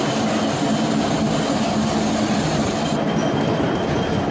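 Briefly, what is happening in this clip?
Metalworking machinery in a gear factory running steadily.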